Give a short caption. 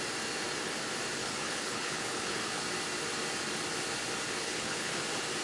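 A machine running steadily, giving an even, unbroken hiss.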